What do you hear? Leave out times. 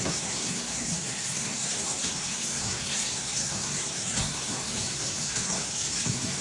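Bath tap running steadily, water gushing into a filling bathtub.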